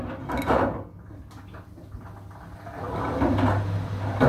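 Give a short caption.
Siemens front-loading washing machine on a wool cycle.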